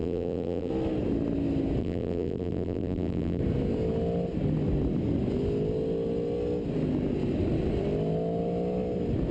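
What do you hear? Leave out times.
Aprilia Tuono V4R's V4 engine on the move, revving up and dropping back again and again through a run of bends, its pitch rising under acceleration and falling off between.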